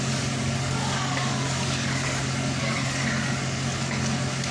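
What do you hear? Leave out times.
A wooden spatula stirring and tossing fried chicken pieces with onions and red chilli paste in a sizzling non-stick pan, with scattered small scrapes and taps. A steady low hum runs underneath.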